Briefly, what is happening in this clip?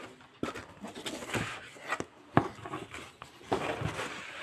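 Cardboard shipping carton being opened by hand: flaps and packing tape scraping and rustling.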